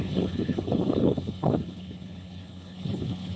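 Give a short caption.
Kubota DC-70 rice combine harvester's diesel engine running steadily under load while it cuts and threshes rice, with irregular short thumps and knocks over the steady hum.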